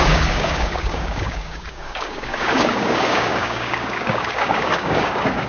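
Sea water splashing and sloshing as killer whales thrash at the surface: a heavy splash at the start fades over about two seconds, then choppy water keeps slapping and splashing in short bursts.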